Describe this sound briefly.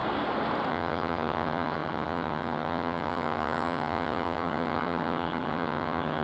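Steady low rumble of distant traffic, with no single event standing out.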